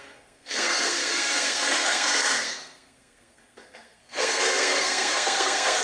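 Handheld power drill drilling out spot welds in the sheet-steel flange of a car quarter panel, in two runs of about two seconds each that fade away as the trigger is let off. A few faint clicks come between the runs.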